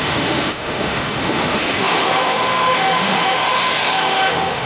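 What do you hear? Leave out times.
Freight cars rolling past close by.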